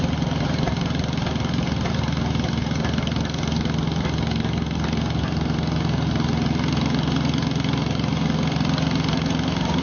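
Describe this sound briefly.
Cub Cadet 108 garden tractor's engine running hard under load while pulling a weight-transfer sled.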